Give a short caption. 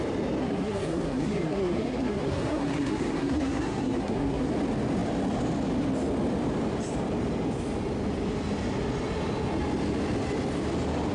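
Autorack freight cars rolling past at track side: a steady, loud running noise of steel wheels on rail, with a few brief high wheel squeals.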